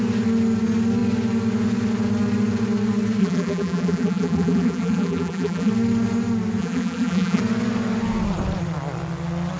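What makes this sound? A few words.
drone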